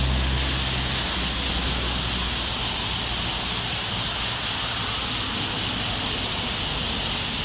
瑞豐村, Luye Township - Cicadas sound
Cicadas sound, Birdsong, Traffic Sound, In the woods
Zoom H2n MS+ XY